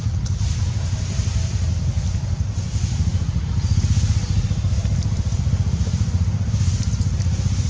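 Steady low rumble with a fainter hiss above it, unbroken throughout.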